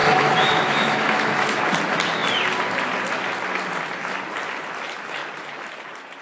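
Audience applauding, the clapping fading out steadily to nothing by the end.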